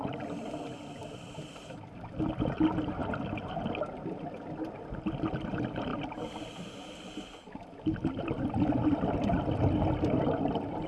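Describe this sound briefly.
A scuba diver breathing through a regulator underwater. Each inhale is a short hiss, and each exhale is a longer bubbling rumble.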